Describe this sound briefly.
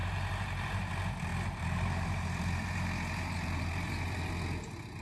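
Tractor diesel engine running steadily while the tractor drives a rotary tiller across the field.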